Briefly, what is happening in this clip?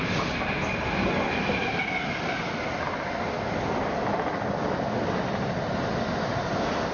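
A Class 66 diesel-hauled freight train of enclosed car-carrier wagons running past, wheels clattering on the rails.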